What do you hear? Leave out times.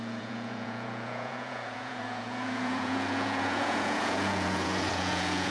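Race car engines revving hard and changing gear as cars drive up the course and pass close by. It comes in three separate takes.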